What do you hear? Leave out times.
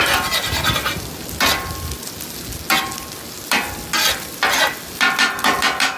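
Steel spatula scraping and tapping on a flat-top griddle while scrambling eggs, the eggs sizzling in the hot fat. The scrapes come in quick irregular runs over a steady sizzle.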